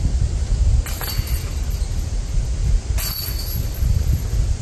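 Wind buffeting the microphone as a low, uneven rumble, with two brief scuffing noises and a sharp click just before the end.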